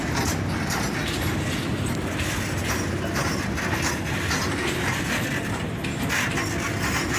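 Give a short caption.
Belgrano Cargas freight train wagons rolling past in a steady rumble, with the clickety-clack of the wheels striking the rail joints.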